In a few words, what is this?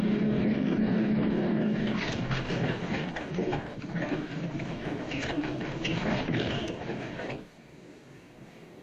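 car engine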